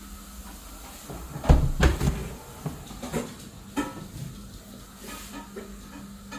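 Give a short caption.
A few short knocks and light clicks over a faint steady hiss.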